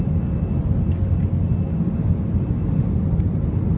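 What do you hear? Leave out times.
Cabin noise of an Airbus A319 rolling on the ground for takeoff.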